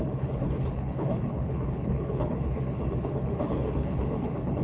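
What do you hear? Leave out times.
Onboard running noise of a JNR KiHa 185 series diesel railcar: a steady low engine drone mixed with wheel-on-rail rumble and scattered knocks.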